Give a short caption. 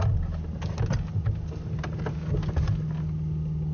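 Irregular metallic clicks and clinks of hand tools as a lock nut on a steering column is tightened down, over a steady low hum.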